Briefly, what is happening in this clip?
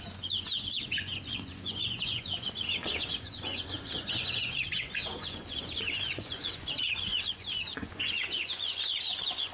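A group of five-week-old chicks peeping over and over, many short high cheeps overlapping with no break.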